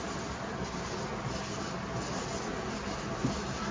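A handheld whiteboard eraser wiped back and forth across a whiteboard, a faint swishing that repeats with each stroke.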